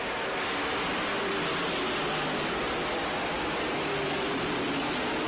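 A pack of dirt-track race trucks running on the oval: their engines make a loud, continuous blend of noise, with engine pitches shifting slightly as they race.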